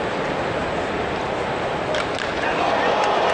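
Ballpark crowd murmur, with a single sharp crack of a bat hitting a pitch about two seconds in; the crowd noise then swells.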